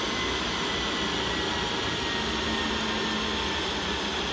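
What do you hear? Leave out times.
Mk7 VW Golf R with its 2.0-litre turbo four running on a rolling road, under a loud steady rush of fan-like noise.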